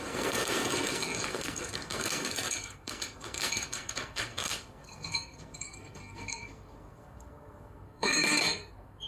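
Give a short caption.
Household tidying noises: irregular rustling and shuffling as things are handled on a glass-topped table.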